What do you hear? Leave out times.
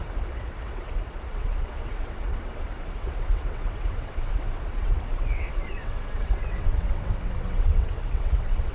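A shallow river flowing steadily past and lapping over a flat rock ledge, with a low rumble underneath. About four faint, short high chirps come and go through it.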